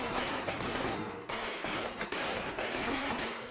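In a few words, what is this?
firecracker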